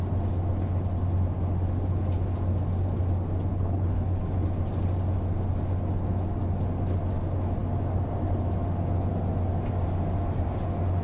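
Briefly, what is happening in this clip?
Simulated Dennis Dart single-deck bus driving along at a steady pace: a constant low engine drone with a steady high whine over it, heard from inside the passenger saloon.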